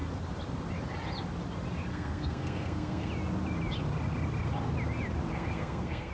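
Small songbirds chirping in quick repeated rising-and-falling notes, thickest from about two seconds in, over a faint low steady rumble.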